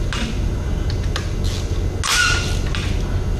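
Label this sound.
hand tools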